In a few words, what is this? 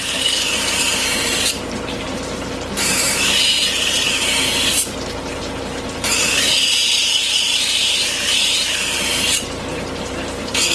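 grinding wheel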